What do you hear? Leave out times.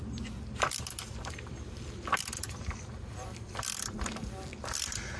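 Hand ratchet tightening an oil filter cartridge cap.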